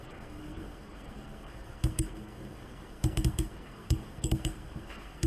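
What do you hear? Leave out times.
A computer mouse clicking several times, some clicks in quick pairs or short clusters, over a faint steady hiss.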